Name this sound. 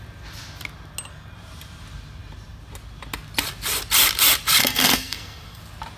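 drill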